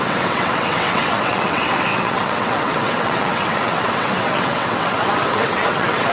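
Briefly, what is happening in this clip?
Steady, loud mechanical running of fire apparatus pumping water to the hose lines, with a faint steady whine over it and a few faint distant voices.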